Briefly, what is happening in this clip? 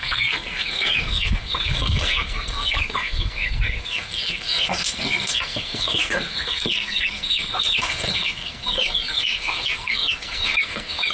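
Chickens.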